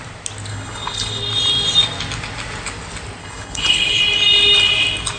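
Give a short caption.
Close-up sounds of eating rice and curry by hand.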